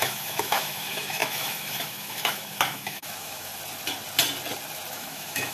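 Metal spoon stirring and scraping a tomato and onion masala in a metal pot over a steady sizzle, with irregular clinks of the spoon against the pot. The tomatoes are cooking down soft in the oil.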